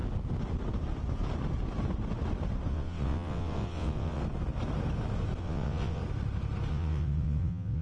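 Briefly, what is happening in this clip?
Wind rushing over a helmet-mounted camera on a moving motorcycle.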